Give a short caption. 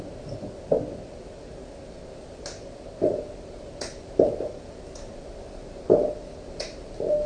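Fresh asparagus spears snapped by hand, each bent until its tough woody base breaks off: a string of short, crisp snaps mixed with light knocks, about eight in all.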